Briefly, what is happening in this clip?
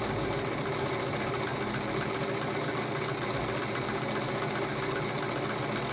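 Restored vintage Elgin sewing machine, driven by a Singer add-on motor and belt, running steadily while stitching through denim.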